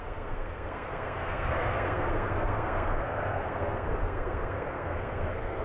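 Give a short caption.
Jet airliner engines running.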